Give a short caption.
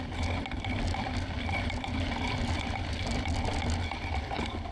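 Mountain bike rolling fast over a dirt singletrack: steady tyre noise on the packed earth, with the chain and frame rattling in frequent sharp clicks over bumps.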